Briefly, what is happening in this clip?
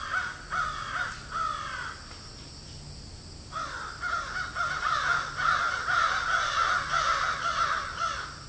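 Crows cawing in bouts of rapid, repeated harsh calls, with quiet gaps between bouts.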